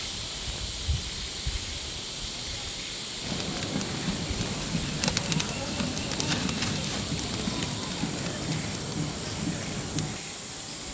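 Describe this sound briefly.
Steady high-pitched insect chorus.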